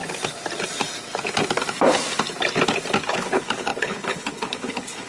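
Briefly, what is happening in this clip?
Black+Decker drip coffee maker brewing.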